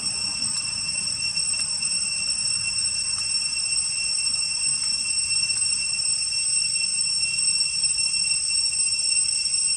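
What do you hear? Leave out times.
A steady high-pitched whine with overtones, unchanging throughout, over a low rumble.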